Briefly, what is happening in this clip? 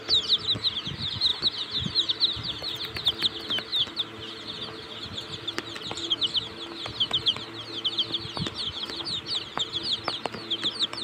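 A brood of Sonali chicks peeping constantly, many high chirps overlapping into one shrill chorus, over a steady low hum with occasional sharp clicks.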